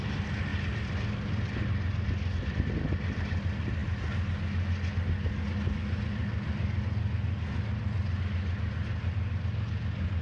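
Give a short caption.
Freight train cars rolling past with a steady low rumble and hum.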